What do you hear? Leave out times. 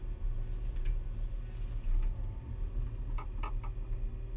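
Mini excavator's diesel engine running steadily, heard from inside the cab as the bucket digs, with scattered knocks and scrapes of the bucket in soil and stones.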